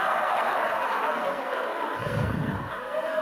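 Audience laughing in a large hall, loudest at the start and slowly dying away.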